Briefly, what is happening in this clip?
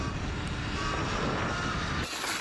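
Wind rushing over the handlebar-mounted microphone as a 2021 Sur Ron electric dirt bike is ridden along a path, with the electric motor's whine faintly rising underneath.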